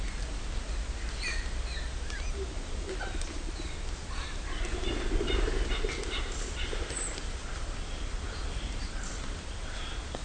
Green Ln, Malton, UK - pheasants leaving roost ...
pheasants leaving roost ... dpa 4060s in parabolic to MixPre3 ... bird calls from ... wren ... blackbird ... treecreeper ... crow ... redwing ... fieldfare ... robin ... red-legged partridge ...